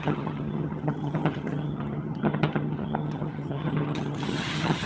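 New Year's fireworks and firecrackers going off across a city: a dense run of bangs and pops, with a spell of crackling hiss about three and a half seconds in.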